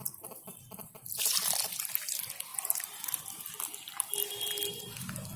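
Water poured from a container onto the potting soil of a clay pot, splashing and trickling into the earth as the freshly repotted plant is watered. The pouring starts about one and a half seconds in and runs on steadily.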